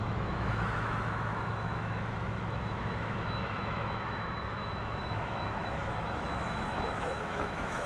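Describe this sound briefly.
Boeing 767-200's twin jet engines running as the airliner taxis: a steady rumble with a thin, high, steady whine on top.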